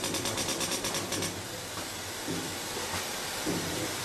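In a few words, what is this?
glue dispenser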